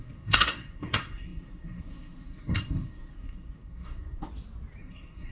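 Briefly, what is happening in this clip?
Knocks and clicks from a car's cabin as its brake pedal is pressed.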